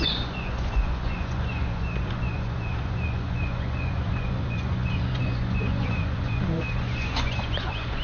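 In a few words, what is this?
bird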